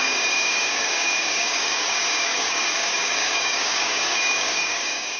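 Electric hand mixer running at high speed, its beaters whipping instant coffee, sugar and hot water into dalgona foam in a bowl: a steady motor whir with a thin high whine, easing off slightly near the end.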